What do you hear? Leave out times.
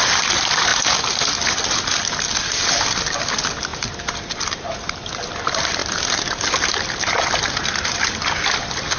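Water streaming and splashing out of a mesh keepnet as it is lifted from a river.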